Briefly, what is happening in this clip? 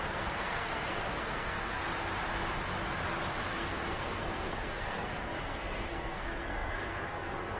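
Jet engines of a Cebu Pacific Airbus A330-300 (Rolls-Royce Trent 700s) running at low taxi power as the airliner taxis past: a steady rushing hum with a low rumble and a faint held tone.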